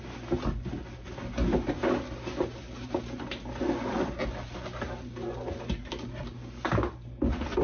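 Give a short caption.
Handling noise from unpacking: plastic bubble wrap crinkling and a cardboard box rustling as a small fan is pulled out.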